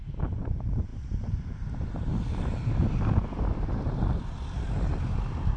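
Wind buffeting the microphone, with road vehicles passing close by; their tyre hiss rises about halfway through and fades again.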